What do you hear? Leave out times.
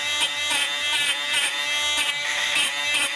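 A cordless random orbital sander runs steadily against the plastic-coated edge of a small sensor plate, sanding it back. Its motor whine wavers in pitch as the pad is pressed and moved.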